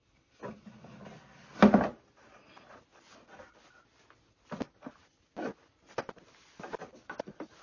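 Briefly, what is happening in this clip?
Pieces of dry birch burl knocking and scraping against each other and against the inside of a plastic bucket as they are fitted in by hand. Irregular knocks and rubs.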